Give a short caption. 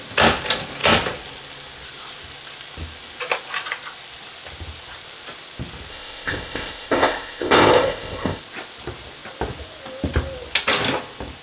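Stainless two-slice pop-up toaster.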